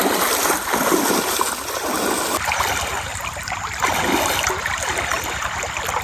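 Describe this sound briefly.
Shallow river water flowing and splashing.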